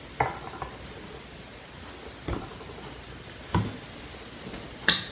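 A few light knocks and clicks as a plastic syrup bottle is handled and set down on a stone countertop, with two sharper clicks close together near the end. The room is otherwise almost silent.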